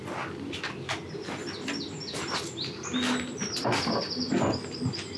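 Garden birds chirping and whistling at dusk, with a quick run of high repeated notes about four seconds in. Two sharp wooden knocks come about four and four and a half seconds in.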